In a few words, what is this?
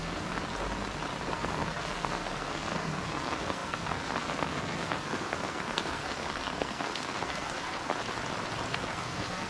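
rain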